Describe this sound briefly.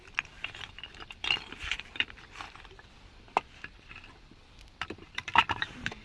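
Hard objects being handled, giving irregular sharp clinks and knocks.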